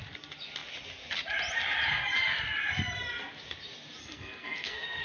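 A rooster crowing once, one long call of about two seconds.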